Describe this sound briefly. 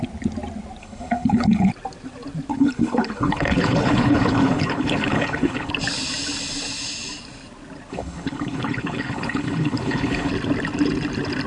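Scuba diver breathing through a regulator underwater.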